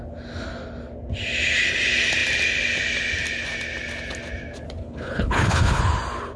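A long breathy hiss from a person's mouth lasting over three seconds, its pitch sinking slightly, then a short breath puff near the end.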